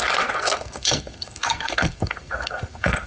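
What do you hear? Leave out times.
Close-up handling of a red patent-leather Bebe handbag: its gold metal chain links clinking, long fingernails tapping and rubbing on the glossy surface, and its zipper being worked open. The sounds come as a run of sharp clicks and scratches.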